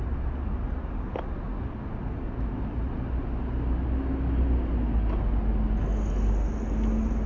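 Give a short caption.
City street traffic: steady road noise with a low rumble of passing vehicles.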